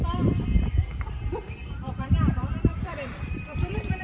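Indistinct voices talking and calling, over an uneven low rumble.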